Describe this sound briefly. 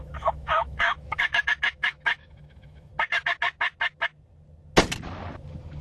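Eastern wild turkeys calling: a run of separate yelping notes.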